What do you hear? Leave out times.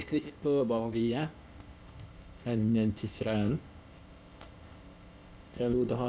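Steady low electrical mains hum picked up by the recording microphone, with a voice speaking in three short spells over it.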